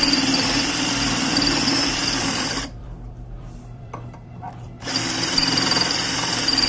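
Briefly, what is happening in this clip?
WAP K21 21 V cordless drill/driver running a 10 mm bit into a 2 mm iron plate held in a vise, with a steady whine. It runs in four stretches.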